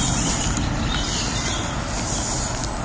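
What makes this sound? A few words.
footsteps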